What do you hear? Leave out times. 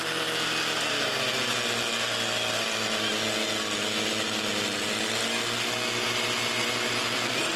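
Heavy vehicle engines running: a steady engine hum.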